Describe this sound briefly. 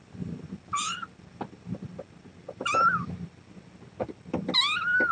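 Young kittens, about three and a half weeks old, mewing faintly.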